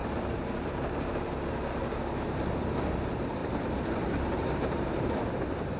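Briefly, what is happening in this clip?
Onboard sound of a drift kart running: a steady, loud mechanical noise with a faint hum, unbroken throughout.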